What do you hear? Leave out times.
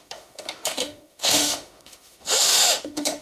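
Cordless drill-driver with a socket bit spinning in several short bursts.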